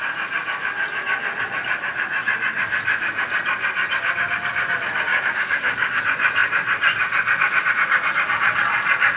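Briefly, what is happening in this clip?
HO scale model steam locomotive pulling a long train of coal hopper cars: a steady, fast, even clatter as the train runs.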